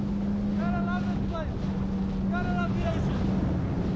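Yamaha FXHO WaveRunner jet ski running steadily at speed, its engine a constant drone under a loud rush of wind and water. A few short high-pitched tones sound over it, about a second in and again near three seconds.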